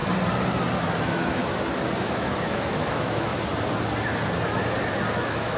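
Busy shopping-mall ambience: a steady rushing hiss with a murmur of many distant voices.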